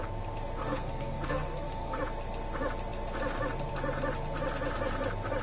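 Stepper motors of a LowRider2 CNC router driving the gantry along its axis, a pulsing buzz about three times every two seconds over a steady high whine.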